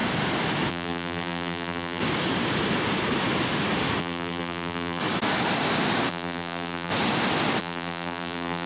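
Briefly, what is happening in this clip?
Steady rushing of a large waterfall: a wide curtain of water pouring over a rock ledge into the river below. The tone shifts slightly a few times.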